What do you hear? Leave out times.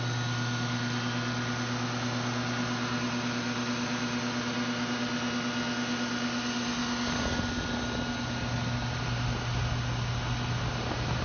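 1998 Generac 25 kW standby generator, its Fiat Allis 4.6L dual-fuel engine running at steady governed speed with a constant hum.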